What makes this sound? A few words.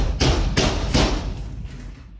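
banging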